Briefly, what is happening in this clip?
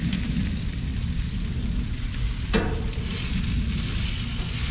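Chicken quarters sizzling on a gas grill as they are handled with metal tongs.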